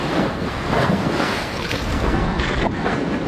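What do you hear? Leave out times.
Small waves washing and splashing in the shallows right at the microphone, with gusts of wind buffeting the microphone.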